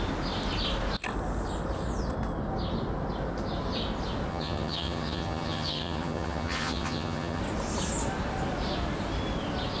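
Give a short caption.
Birds chirping outdoors: short high calls repeat throughout over a steady background hiss.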